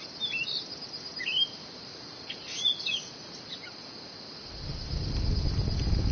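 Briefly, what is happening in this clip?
Birds chirping in short scattered calls over a steady, high insect trill.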